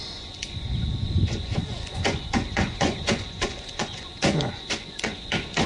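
Steady high-pitched insect chirring, with a run of sharp clicks coming three to four a second through the second half.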